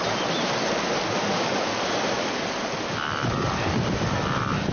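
Steady rushing of flowing river water, with a few short calls rising above it from about two and a half seconds in.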